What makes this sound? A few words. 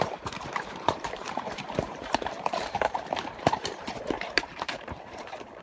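horse hooves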